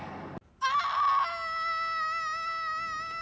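One long high-pitched held note with a slight wobble, starting about half a second in after a brief break and lasting about three seconds, then sliding quickly downward near the end.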